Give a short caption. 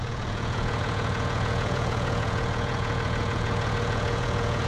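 Renault tractor's diesel engine running steadily, heard from inside the cab.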